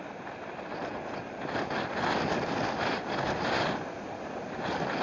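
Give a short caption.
Storm wind gusting over the microphone.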